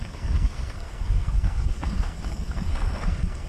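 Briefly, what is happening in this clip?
Helmet-camera sound of a mountain bike descending a rough dirt trail at speed: wind buffeting the microphone in a constant low rumble, with the bike's rattles and scattered sharp knocks over the bumps.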